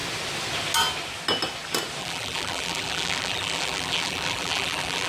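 Metal spatula clinking against the side of a metal wok: one sharp ringing clink about half a second in, then three lighter clinks in quick succession, over a steady low hiss.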